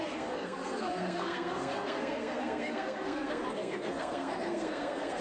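Chatter of many people talking over one another, a steady unbroken hubbub of voices.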